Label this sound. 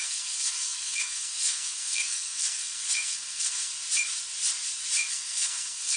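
drum brushes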